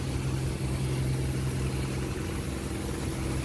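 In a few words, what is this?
boat engine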